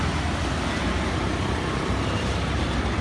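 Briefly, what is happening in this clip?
Road traffic on a rain-soaked street: auto-rickshaw, scooter and car engines and the hiss of wet tyres, over steady falling rain.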